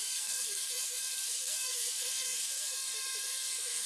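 Angle grinder running at a steady speed, a steady high whine over a hiss, used to strip the leftover bark from the live edge of a wood slab.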